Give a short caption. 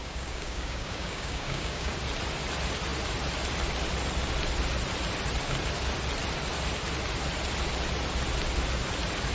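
Steady rain falling.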